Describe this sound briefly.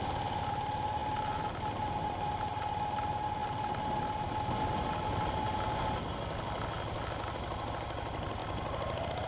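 Yamaha Virago XV250's small air-cooled V-twin engine running steadily while riding. A thin whine sits above the engine note.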